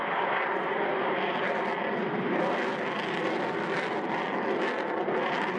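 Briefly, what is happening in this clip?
Avro Vulcan XH558's four Rolls-Royce Olympus turbojets running loud and steady as the delta-wing bomber banks overhead.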